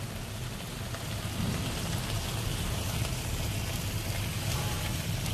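Lamb neck pieces sizzling steadily in a metal pan in a wood-fired oven, five minutes into roasting, cooking in their own fat on a bed of salt with no oil added. A low steady hum runs underneath.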